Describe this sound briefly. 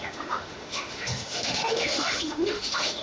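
Domestic pigeons cooing.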